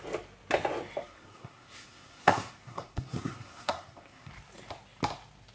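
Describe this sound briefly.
Wooden spoon knocking and scraping in a pot as thick barley genfo dough is stirred and mashed.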